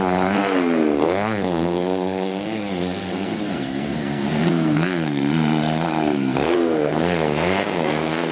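Several small dirt bike race engines revving hard. Their pitch rises and falls over and over as the riders open and close the throttle and shift, with the sounds of more than one bike overlapping.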